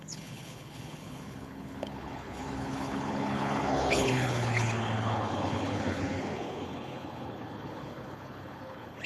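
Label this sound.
macaque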